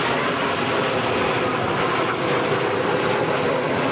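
Formation of Kawasaki T-4 jet trainers passing overhead, their twin turbofan engines making a loud, steady jet rush.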